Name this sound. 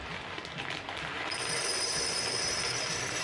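pouring beans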